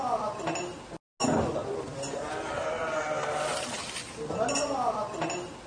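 Voices of several people talking and calling out over each other, without clear words, broken by a brief cut to silence about a second in.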